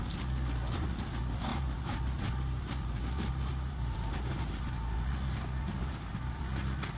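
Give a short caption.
38-horsepower tractor engine running steadily under load while it drives a front-mounted hydraulic brush cutter through low brush, with faint scattered ticks.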